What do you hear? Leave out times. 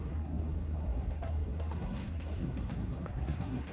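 Freight train boxcars rolling past close by: a steady low rumble of steel wheels on rail.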